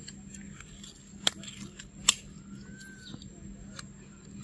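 A macaque eating papaya close by: wet chewing and lip smacking, with a string of small clicks and two sharp, loud smacks a little under a second apart near the middle. A short rising-and-falling whistled call sounds once, about two and a half seconds in.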